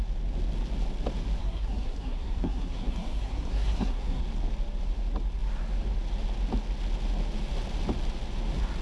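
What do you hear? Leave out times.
Car driving through heavy rain, heard from inside the cabin: a steady low rumble of road and wind noise, with raindrops ticking irregularly on the windshield.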